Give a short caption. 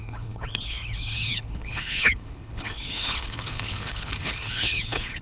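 Eurasian coots calling.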